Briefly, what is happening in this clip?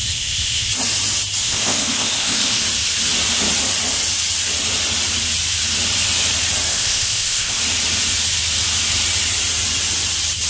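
Neiko 31207A HVLP mini gravity-feed spray gun hissing steadily as it sprays automotive base coat, with a low steady hum underneath.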